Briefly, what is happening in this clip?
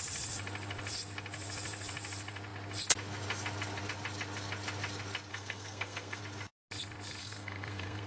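A metal lathe running with a steady hum while a hand tool is worked against a small spinning brass part, adding a scraping hiss at times.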